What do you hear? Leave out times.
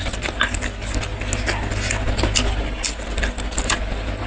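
Metal spoon scraping and clinking against a stone mortar bowl while scooping pieces of fried tofu in sauce: irregular sharp clicks and scrapes, some louder than others, over a steady low hum.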